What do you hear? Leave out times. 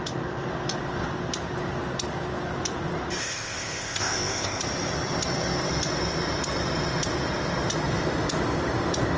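Diesel locomotives of a long freight train approaching and passing close by, led by a GE AC4400CW, the sound growing steadily louder.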